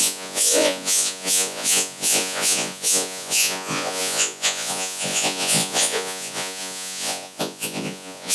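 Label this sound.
screwdriver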